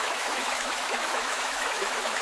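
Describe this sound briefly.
Creek water flowing over rocks with gurgles, a steady, even rush.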